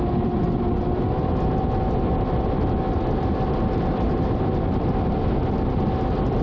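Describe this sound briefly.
Yamaha WaveRunner VX Cruiser HO's 1.8-litre engine running at high throttle at about 100 km/h.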